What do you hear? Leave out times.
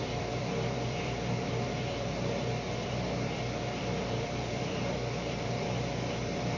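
A workshop machine running steadily, a constant motor hum with a steady whine on top.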